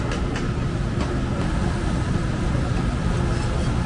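Street-market background noise: a steady low rumble, with a few sharp clicks in the first second or so.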